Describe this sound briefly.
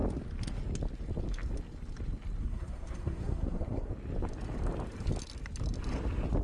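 Dartmoor Primal 29er hardtail mountain bike ridden fast down a dirt trail: tyres rolling over dirt and leaves with a steady stream of rattles and knocks from the bike over bumps, under heavy wind noise on the microphone.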